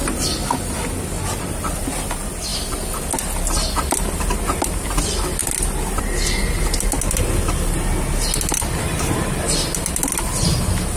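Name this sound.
hand tool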